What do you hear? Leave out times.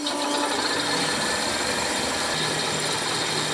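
Leather skiving machine running as a leather strip is fed past its bell knife and shaved thin: a steady, noisy scraping over a motor hum.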